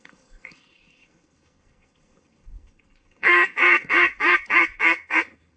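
Mallard duck call blown close by in a run of seven even quacks, about three a second, over two seconds: a hunter's greeting call to ducks working the decoys.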